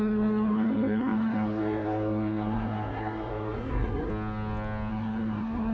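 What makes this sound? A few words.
ship horn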